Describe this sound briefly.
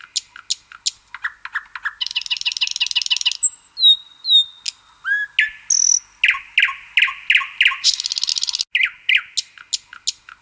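Songbird chirps, fast trills and short whistles over a completely silent background, with the same phrases coming round several times.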